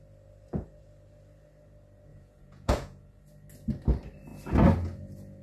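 Knocks and thunks from a Candy fridge-freezer's door being handled, the loudest just before four and a half seconds in as the door is pulled open, over the appliance's steady hum. The owner says the fridge has run without stopping ever since it was plugged in.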